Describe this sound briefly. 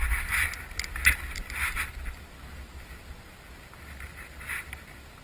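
Wind rumbling on the microphone.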